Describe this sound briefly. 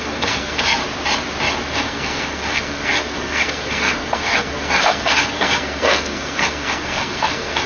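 Paintbrush bristles stroking a liquid finish onto a wooden box, a quick irregular run of soft brushing scrapes on the wood.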